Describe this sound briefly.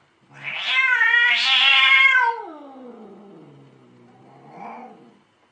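A cat yowling.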